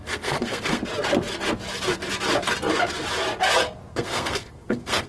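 Barbecue grill parts being scraped to clear out grease and gunk: a run of irregular rough rasping strokes with a few sharp clicks, easing off near the end.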